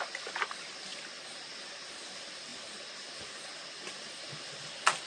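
Steady background hiss with a few light clicks and knocks: a small cluster about half a second in and two sharper knocks near the end.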